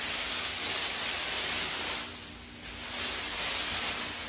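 Crinkling and rustling of a mylar emergency thermal blanket being shaken out and wrapped around the body, in irregular surges that fade toward the end.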